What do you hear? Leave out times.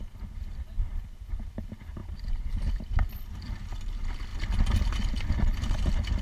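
Mountain bike descending a rough dirt trail: wind rushing over the handlebar camera's microphone, with the bike rattling and knocking over bumps.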